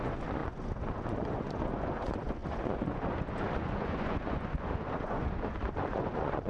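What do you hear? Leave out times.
Wind buffeting the microphone of a camera on a mountain bike descending a loose gravel track fast, with the tyres crunching and the bike clattering over stones in many small knocks.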